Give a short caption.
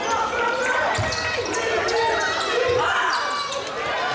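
A basketball bouncing on a hardwood court during live play, with players' and spectators' voices echoing in a large gym hall.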